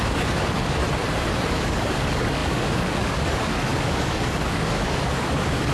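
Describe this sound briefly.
Steady pink-noise hiss.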